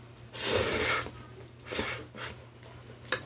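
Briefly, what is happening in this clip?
A metal fork scraping and clicking against a plate while forking instant noodles.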